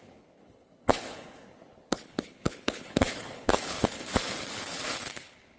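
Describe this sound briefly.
A repeating aerial firework fires shot after shot into the sky.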